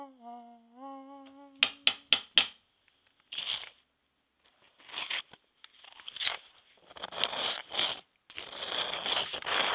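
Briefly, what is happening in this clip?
A low hummed tone with a dip in pitch.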